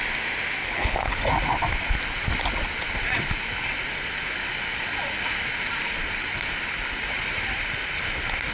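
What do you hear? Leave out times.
Rushing river water, a steady hiss.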